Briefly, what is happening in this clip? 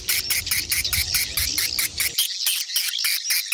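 Swiftlets calling.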